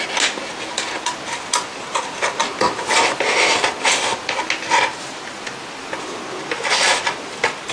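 Hard objects being handled: irregular sharp clicks, taps and short scrapes, with a lull about five and a half seconds in.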